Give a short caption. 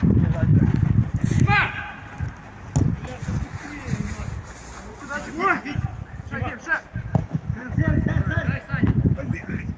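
Players' voices calling out across a football pitch during play, heard at a distance, with a few sharp knocks.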